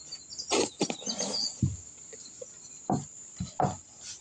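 A handful of short knocks and clicks from eating by hand at a table, fingers working the food on a plate close to the microphone, with one brief low thump just under two seconds in.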